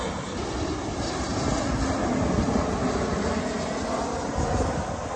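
Jet airliner on final approach passing low overhead: a steady rush of engine noise.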